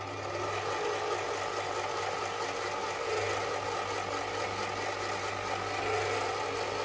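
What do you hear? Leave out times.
Small metal lathe running.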